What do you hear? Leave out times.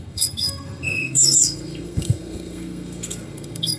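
Brown-chested jungle flycatcher singing in rapid bursts of high chirps and trills in canary-like phrases, one short phrase after another.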